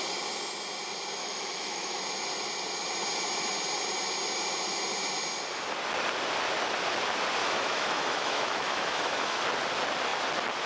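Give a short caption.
JetCat 160SE turbine of an RC A-4 Skyhawk jet, heard from an onboard camera: a steady high whine over rushing air.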